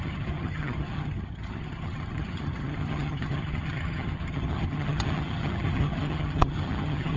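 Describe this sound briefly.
Mountain bike descending fast on a loose gravel trail, heard from a helmet-mounted camera: a steady rumble of wind on the microphone mixed with tyres rolling over stones, with a few sharp knocks and clicks from the bike over the rough ground.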